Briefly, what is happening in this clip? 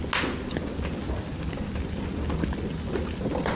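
Steady rain with a low rumble under it, and a wood fire crackling with scattered sharp pops.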